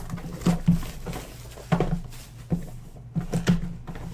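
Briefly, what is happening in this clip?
Irregular taps and knocks as cardboard trading-card boxes and foil packs are handled and set down on a tabletop, with a faint steady low hum underneath.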